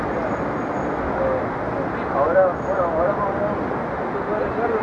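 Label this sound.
street traffic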